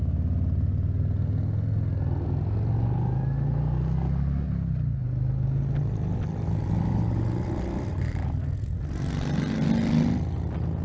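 Harley-Davidson motorcycle V-twin engine running under way. Its note rises as it accelerates for a couple of seconds, drops back about four and a half seconds in, then runs steadily. A rush of wind noise comes near the end.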